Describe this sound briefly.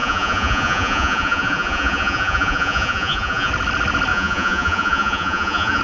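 Police motorcycle siren sounding continuously in a fast warbling tone, with road and wind noise beneath.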